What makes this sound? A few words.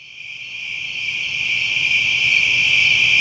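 insects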